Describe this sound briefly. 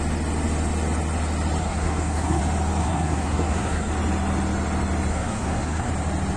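Single-drum Ingersoll Rand soil compactor's diesel engine running steadily at close range, with a deep steady hum.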